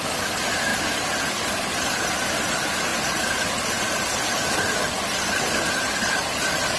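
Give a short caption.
Water rushing over rocks in a small stream, with the thin, steady whine of an ECX Barrage Gen 2 micro RC crawler's electric motor and gearbox cutting in and out as it climbs through the flow.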